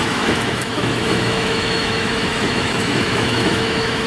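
Laboratory two-roll open mixing mill running: a steady mechanical drone from the mill's motor and turning rolls, with a constant hum.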